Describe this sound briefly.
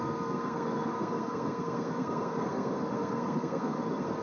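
Boat motor running at a steady speed: a constant, even drone that does not change in pitch.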